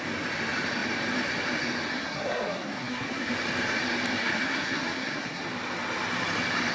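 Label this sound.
passenger train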